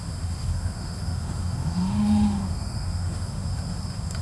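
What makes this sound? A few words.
goat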